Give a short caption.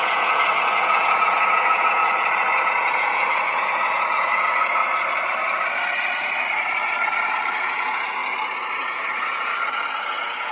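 ESU LokSound Class 08 shunter sound file playing through a model locomotive's small speaker: a diesel engine working under power.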